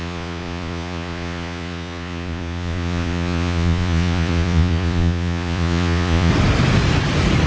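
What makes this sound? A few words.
jet engine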